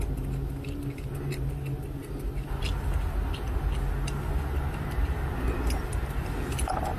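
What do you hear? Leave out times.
A 1 mm drill bit in a hand pin vise twisting into a small plastic part, quiet apart from a few light clicks.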